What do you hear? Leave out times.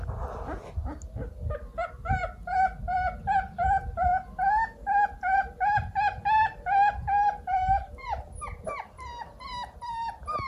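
Puppy crying.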